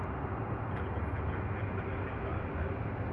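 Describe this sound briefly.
Boeing 747's four jet engines running at low taxi power: a steady, even rumble with a faint constant high whine.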